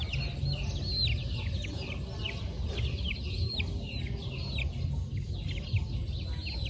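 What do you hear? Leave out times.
Young chickens foraging.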